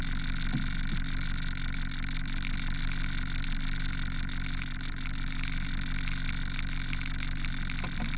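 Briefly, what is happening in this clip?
Outboard motor on a small fishing boat running at a steady speed, a constant even hum.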